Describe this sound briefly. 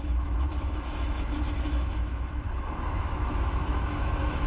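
Motorcycle riding heard from an onboard camera: a steady low wind rumble over the engine running at road speed.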